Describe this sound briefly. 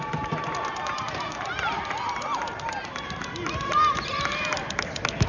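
Wheelchair basketball play on a hardwood gym floor: sports wheelchair tires squeaking, a basketball bouncing and scattered voices calling out.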